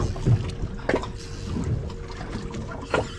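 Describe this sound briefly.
Sea water slapping and splashing against a small boat's hull, with wind gusting on the microphone over a steady low hum.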